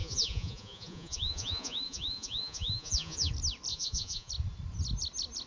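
Birds calling: quick runs of short, sharp, falling notes, and a little over a second in, a series of six rising, hooked whistles. A low rumble sits underneath.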